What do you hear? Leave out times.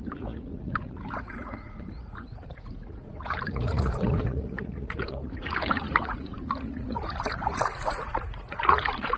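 Water lapping and splashing against the hull of a drifting kayak, in irregular bursts over a low rumble.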